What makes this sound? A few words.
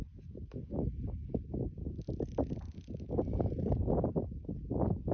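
rifle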